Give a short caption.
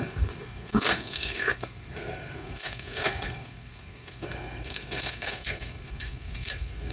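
Clear plastic sleeve and tape being torn and peeled open by hand, the plastic crinkling, in a series of sharp bursts.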